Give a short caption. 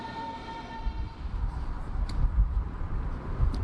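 Berlin S-Bahn class 481 electric train running along the platform, with a low rolling rumble and a steady whine of several tones from its traction drive.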